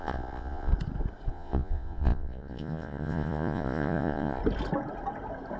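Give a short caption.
Scuba diver's regulator breathing underwater.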